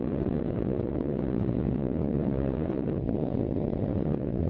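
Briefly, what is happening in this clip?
Wind buffeting the microphone of a pole-mounted camera in flight under a tandem paraglider: a loud, steady low rumble.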